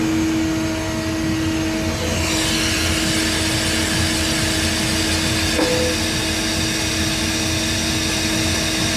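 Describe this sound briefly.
Cincinnati CH 2500 horizontal machining center running, a steady mechanical hum with steady tones.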